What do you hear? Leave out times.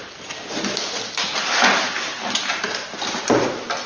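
Black plastic strapping bands on a cardboard parcel being cut with a box cutter and pulled off. Sharp snaps and clicks.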